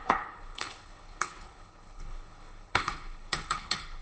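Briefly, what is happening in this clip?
Kitchen utensils tapping and clinking against pans and dishes: a string of short, light clicks and knocks at irregular intervals.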